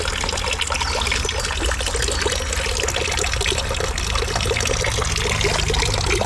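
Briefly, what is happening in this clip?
Water running and trickling steadily, starting and stopping suddenly.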